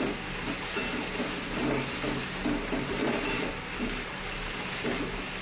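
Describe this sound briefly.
Sliced onions sizzling in hot oil in a karahi.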